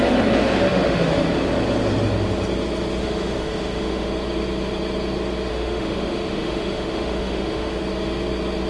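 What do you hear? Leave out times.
CNC lathe spindle winding down.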